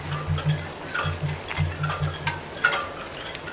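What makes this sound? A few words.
ticking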